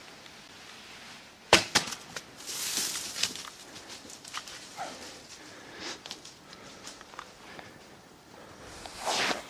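A sharp crack about one and a half seconds in, then rustling and scattered snaps in dry leaves and brush as the arrow-hit whitetail doe bolts away. Near the end comes a loud, breathy exhale from a hunter.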